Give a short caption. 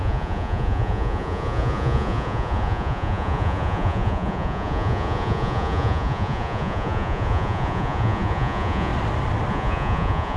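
Steady wind rush and road noise from riding a motorcycle through city traffic.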